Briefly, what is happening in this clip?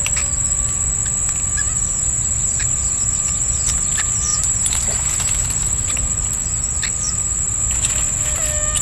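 Reedbed ambience.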